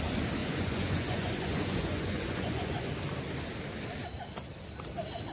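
Steady high-pitched insect trill, one unbroken tone, over a low rumbling noise that thins out a little after four seconds in.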